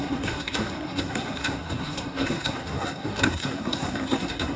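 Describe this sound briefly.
Beko front-loading washing machine drum turning during a sudsy rinse: water and suds sloshing and the load tumbling with many clicks over a steady motor hum.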